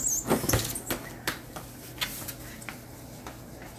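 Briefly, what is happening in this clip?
Scattered light knocks and taps from a toddler's feet and hands on a plastic play slide and a concrete patio as the child climbs and runs.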